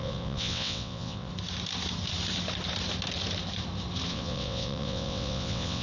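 Soft-cloth strips of an automatic car wash slapping and swishing across the car, heard from inside the cabin: a rapid, irregular patter of slaps from about half a second in until near the end, over a steady low hum.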